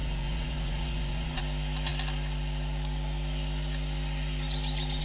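Steady low electrical hum, with a few faint small clicks and a faint high squeak near the end as a small plastic bottle of glitter glue is squeezed and dabbed onto paper.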